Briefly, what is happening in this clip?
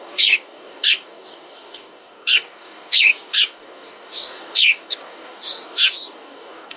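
House sparrow chirping.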